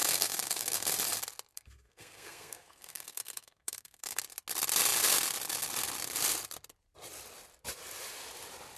Captured using a Røde NT2000 set to its omni configuration and a Zoom H6 recorder.
Cutting and some denoising in iZotope RX7.
Recorded as part of my "One sound per day 2018"-project.
Would love to hear what you're using it for.